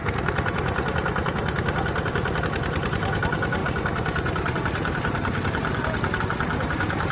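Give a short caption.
ZT 155 single-cylinder diesel engine of a two-wheel walking tractor running steadily with a rapid, even firing beat, under load as it pulls cage wheels and a levelling board through deep paddy mud.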